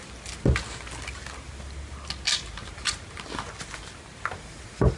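Split firewood knocking as pieces are handled and set down on a stack: two solid wooden knocks, one under a second in and one near the end, with a few lighter clicks between.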